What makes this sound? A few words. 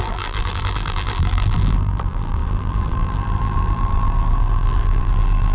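car engine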